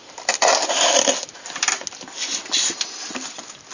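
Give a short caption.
Hands handling a taped cardboard shipping box on a wooden table: scattered light clicks and knocks.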